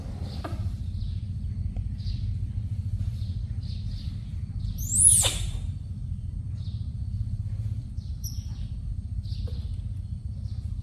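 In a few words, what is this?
animal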